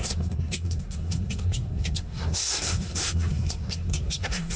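Close-up eating sounds: chewing and wet mouth smacks as a man eats rice and sauced meat with chopsticks from a plastic bowl. Many short clicks, with a brief scraping rustle a little past halfway, over a steady low hum.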